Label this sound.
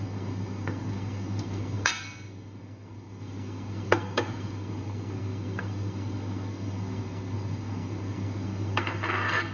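plate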